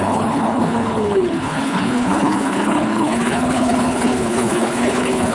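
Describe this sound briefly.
Gehl R220 skid steer loader's diesel engine running under load as the machine drives about, its pitch rising and falling.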